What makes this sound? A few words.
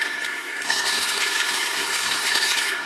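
shredder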